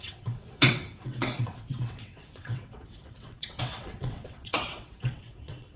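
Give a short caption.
Spoon clinking and scraping against a metal dinner plate during a meal.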